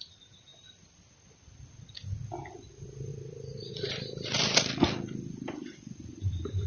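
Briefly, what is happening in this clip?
Insects chirring steadily in the background, under rumbling rustles of close handling as the fishing rod and reel are picked up.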